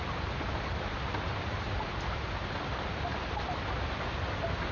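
Steady rain falling on the river and the fishing platform, an even hiss with faint scattered drop ticks.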